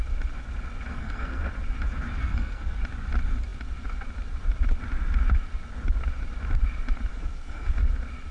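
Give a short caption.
Wind buffeting the microphone of a camera moving down a stony dirt track. Under it runs a constant rumble and rattle from the ride over the rough ground, with a few sharp knocks.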